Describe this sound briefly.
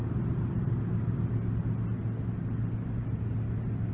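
Steady low rumble with a droning hum.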